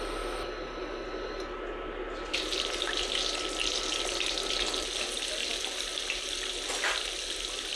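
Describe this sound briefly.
Breaded chicken cutlets deep-frying in hot oil in a stainless steel pan.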